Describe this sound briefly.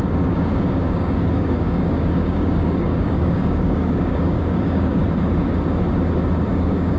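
Steady in-flight cabin noise of a jet airliner: engine drone and rushing air heard inside the cabin, with a low hum and a faint steady whine over it.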